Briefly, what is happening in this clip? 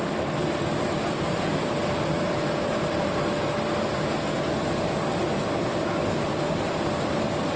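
Machinery of a soya chunk production plant running: a steady, loud mechanical drone with a faint steady whine, no starts or stops.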